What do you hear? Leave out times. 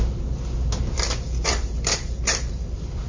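Kitchen clatter as black pepper goes into the sauce.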